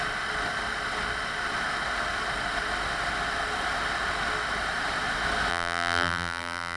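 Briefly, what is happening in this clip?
Suzuki V-Strom 1050XT's V-twin engine running at road speed, under steady wind noise.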